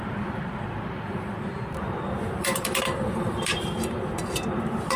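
Metal bowl and metal cooking pot clinking together as the bowl is tipped and emptied into the pot. There are sharp clinks with a short ring, a quick cluster a little past the middle and one more near the end, over a steady low hum.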